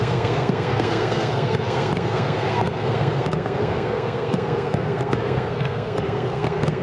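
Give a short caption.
Fireworks display: a dense, continuous barrage of aerial shell bursts, with overlapping booms merging into a steady rumble and crackling throughout.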